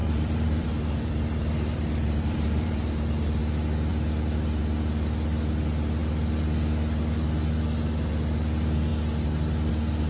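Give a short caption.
Light aircraft's engine and propeller droning steadily, heard from inside the cabin.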